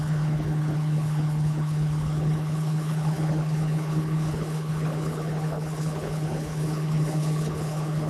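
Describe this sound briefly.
Suzuki outboard motor running at a steady high throttle, an even drone that holds one pitch throughout, over a hiss of rushing air and wake water.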